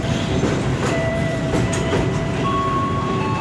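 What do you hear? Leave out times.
Container freight train rolling past, its flat wagons rumbling and clicking over the rail joints.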